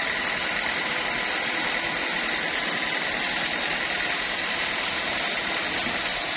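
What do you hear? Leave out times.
Band sawmill running and cutting through a teak log.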